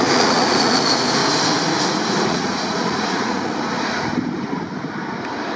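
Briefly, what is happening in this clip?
Airbus A320-232's IAE V2500 turbofan engines on landing approach, passing low overhead.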